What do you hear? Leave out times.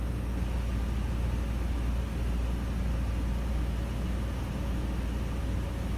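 The Cummins L9N natural-gas engine of a New Flyer Xcelsior XN40 city bus idling steadily while the bus stands still, heard from inside the passenger cabin as an even, deep hum.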